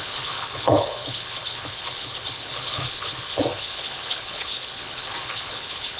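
Kitchen tap running steadily in the sink, a constant hiss, while hands knead and squish ground beef meatloaf mixture in a plastic bowl. A single sharp knock about half a second in.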